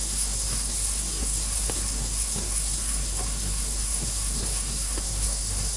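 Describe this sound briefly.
Steady low electrical mains hum with hiss, from a blank stretch of old videotape, with a few faint scattered clicks.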